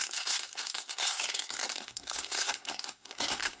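Wrapper of a Donruss baseball trading-card fat pack being torn open and crinkled by hand, a dense, irregular crackle.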